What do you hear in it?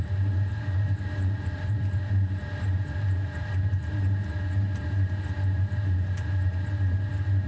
pump steady
field-recording in stereo of a medium waterpump working at a rather small pace